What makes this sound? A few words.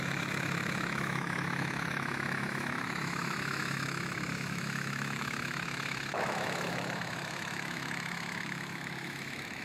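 aircraft engine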